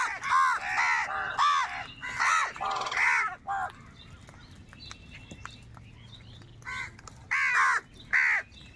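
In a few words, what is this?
crow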